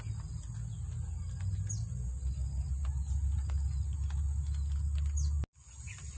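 Outdoor ambience: a steady high-pitched insect drone over a low rumble, with a few short, falling bird chirps. The sound drops out briefly about five and a half seconds in.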